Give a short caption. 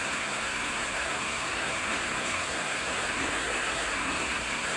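Water rippling and flowing steadily, an even, unbroken rush.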